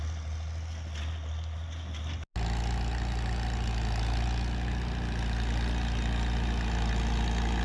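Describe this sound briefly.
Farm tractor engine running steadily under load while driving a hay baler.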